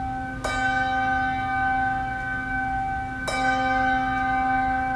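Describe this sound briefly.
A single handbell rung slowly to chime the hour.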